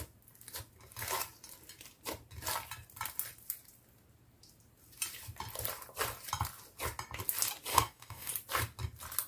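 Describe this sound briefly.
Thick pink glitter slime with foam beads being squeezed, folded and stretched by hand in a glass dish: a run of sticky, wet clicks and pops.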